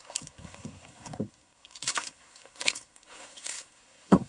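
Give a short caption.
Peeled logs knocking as they are set down on muddy soil and against a log wall, with footsteps and scuffs on wet ground between.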